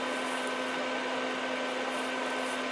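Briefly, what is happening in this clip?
Small electric fan running steadily, a constant motor hum over an even rush of air.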